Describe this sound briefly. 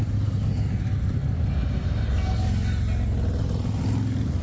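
Harley-Davidson V-twin motorcycle engines running under way, their revs rising and falling.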